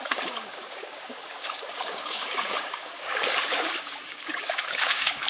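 Shallow stream water splashing and sloshing around bare feet wading through it, over a light trickle. The splashing gets louder about three seconds in, with a few sharp splashes near the end.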